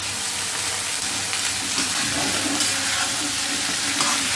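Chopped vegetables sizzling as they fry in butter in a wok (kadai), with a metal spatula stirring them and now and then clicking against the pan.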